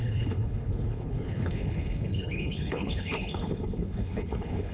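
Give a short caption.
A few sharp metal clinks.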